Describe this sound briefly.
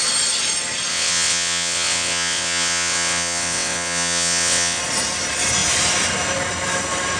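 Container wagons of a long freight train rolling past close by: steady wheel-on-rail noise with several high, steady squealing tones from the wheels.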